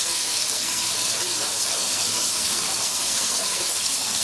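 Mutton broth boiling hard in a karahi on a gas stove, with the gas burners: a steady, loud hiss.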